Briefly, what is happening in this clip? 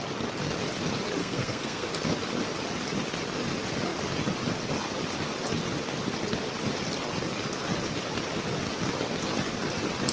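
Steady rain falling on wet ground and puddles, heard from just inside a tent, with an even rushing hiss and scattered small drop ticks.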